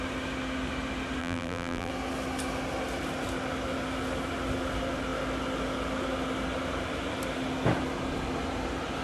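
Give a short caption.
Small electric fan running with a steady hum, under a few short knocks of a knife and pancake wedges on a wooden cutting board.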